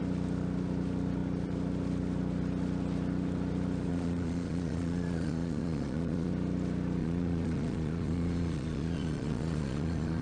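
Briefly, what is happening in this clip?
Long-tail boat engine running steadily.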